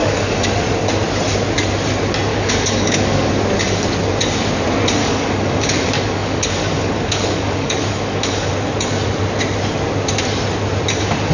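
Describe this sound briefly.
A metal ladle clinking and scraping against steel soup pots and a porcelain bowl as broth is ladled out, with many short, irregularly spaced clinks over a steady background hum.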